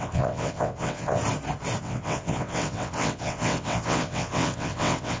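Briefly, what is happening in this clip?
White radish (daikon) being grated by hand on a grater: rapid, even rasping strokes.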